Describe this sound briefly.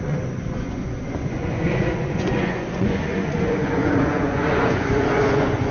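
An airplane passing over.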